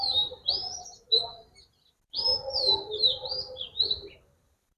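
A bird singing: two phrases of quick, rising and falling chirping notes. The second phrase starts a little over two seconds in, and the sound cuts off short of the end.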